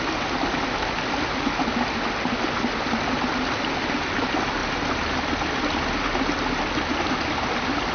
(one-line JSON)
{"title": "醒心橋, Tianfu, Sanxia Dist. - Stream", "date": "2012-07-08 08:34:00", "description": "The sound of water, Stream, Stone\nZoom H4n +Rode NT4", "latitude": "24.88", "longitude": "121.38", "altitude": "104", "timezone": "Asia/Taipei"}